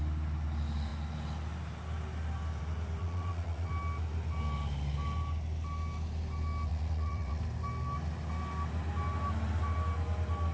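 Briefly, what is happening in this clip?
Small diesel dump truck running and revving up and down.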